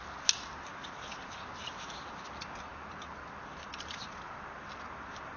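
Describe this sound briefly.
Steady background hiss of workshop room noise.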